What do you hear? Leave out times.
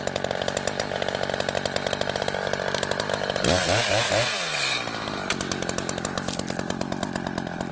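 Echo Timberwolf 59cc two-stroke chainsaw cutting into the trunk of a standing pine at full throttle, the engine's pitch dipping briefly and recovering several times as the chain loads up in the wood.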